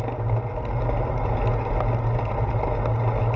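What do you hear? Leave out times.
Steady low rumble of wind noise and road vibration picked up by a handlebar-mounted GoPro Hero 4 on a bicycle rolling along a paved path.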